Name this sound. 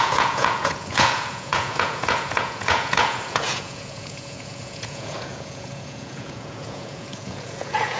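knife chopping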